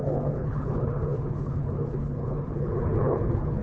Beersel, Belgique - Barges
Three barges passing by on the Brussels to Charleroi canal.
Beersel, Belgium, 13 August 2016